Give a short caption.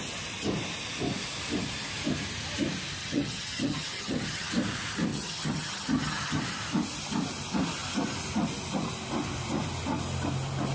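Wood-fired steam locomotive, a 1945 American-built engine, pulling away under steam.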